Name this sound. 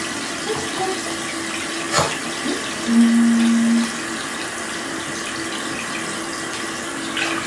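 running water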